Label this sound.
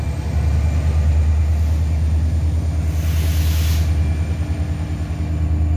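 locomotive engine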